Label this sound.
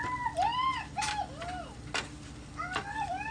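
voice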